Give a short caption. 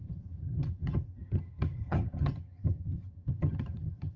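Plastic tub and lid of a twin-tub washing machine being handled.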